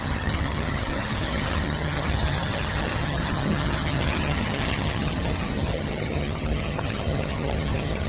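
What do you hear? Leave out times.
Hot-spring stream rushing over rocks, a steady wash of running water.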